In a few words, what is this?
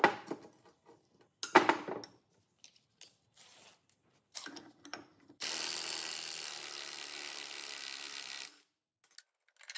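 impact driver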